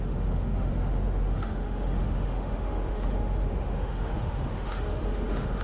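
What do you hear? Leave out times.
Steady, loud low rumble of background noise.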